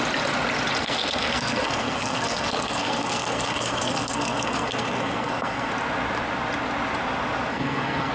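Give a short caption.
Pork belly sizzling in hot oil in a pot.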